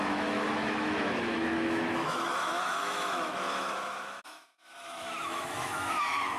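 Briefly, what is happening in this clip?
Drag-racing cars at full throttle: engines revving hard and rising in pitch, with tyres squealing through smoky burnouts. It comes as several short clips with abrupt cuts between them.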